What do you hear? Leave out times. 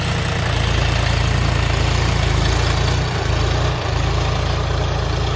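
A John Deere utility tractor's diesel engine running steadily under load as it pulls a disc harrow through tilled soil.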